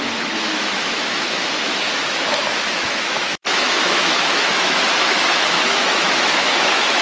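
Creek water flowing in a steady rush. About three and a half seconds in it cuts out for an instant and comes back slightly louder.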